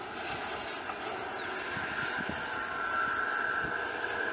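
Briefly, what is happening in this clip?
GM GT22CW two-stroke diesel locomotive hauling a loaded freight train.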